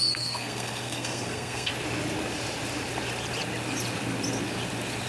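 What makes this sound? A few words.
animal chirp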